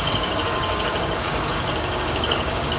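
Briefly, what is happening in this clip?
Field-tile drainage pump running: a belt-driven electric motor runs steadily while water gushes out of a PVC discharge pipe and splashes into the ditch. This is the float-switched pump emptying the collection pit that the field tile drains into.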